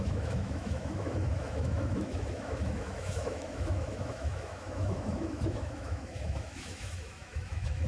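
Low, unsteady rumble of a car in motion, heard from inside the cabin: road and wind noise buffeting the microphone.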